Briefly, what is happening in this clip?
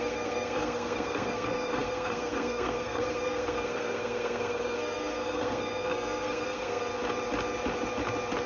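Electric hand mixer running steadily with a constant motor whine as its beaters whip a thick cream cheese glaze in a plastic tub.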